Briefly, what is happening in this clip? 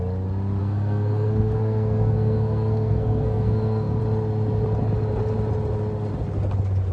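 Side-by-side utility vehicle's engine driving off across rough ground.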